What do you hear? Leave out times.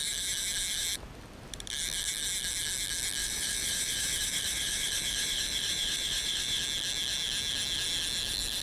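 Small fly reel's click-and-pawl ratchet buzzing in spells while a luderick is played on the fly rod.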